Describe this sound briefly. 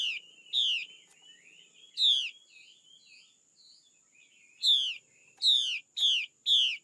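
Female Chinese hwamei calling.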